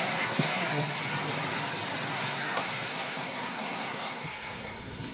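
LNER A4 Pacific steam locomotive 60007 moving off light engine, a steady hiss and running noise that fades gradually as it draws away.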